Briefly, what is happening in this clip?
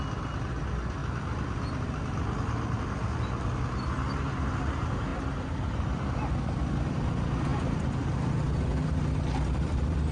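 Traffic-jam noise: motorcycle and truck engines running at low speed close by, with people's voices in the background.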